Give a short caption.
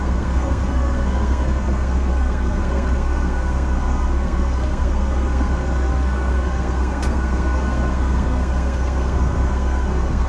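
Interior noise on the upper deck of a double-decker city bus: the engine's steady low rumble with a thin, constant whine above it.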